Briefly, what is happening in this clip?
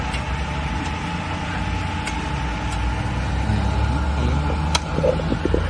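Machete chopping a green coconut.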